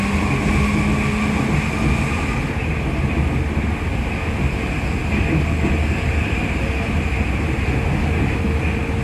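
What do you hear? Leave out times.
Cabin running noise of a New Shuttle rubber-tyred people-mover car: a steady rumble of tyres on the concrete guideway.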